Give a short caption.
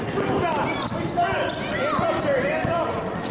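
Indistinct voices of spectators and players echoing through a gym, with a basketball bouncing on the hardwood court during play.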